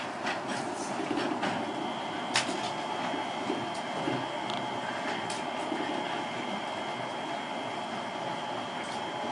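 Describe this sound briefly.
Running noise heard from inside a Seibu 8500 series rubber-tyred guided-transit car on the move, a steady rumble with a few sharp clicks.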